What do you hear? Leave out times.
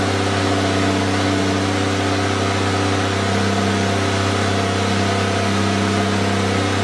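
Mercedes 300TE engine idling steadily, its idle speed held by the Megasquirt's idle control valve.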